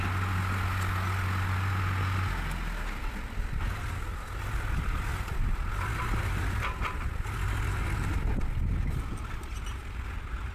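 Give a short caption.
Tractor engine running steadily while the hydraulic tipping trailer lifts its load of clay soil and rocks.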